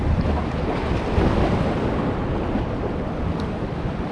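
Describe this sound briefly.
Waves washing and splashing against the boulders of a rock jetty, with wind buffeting the microphone.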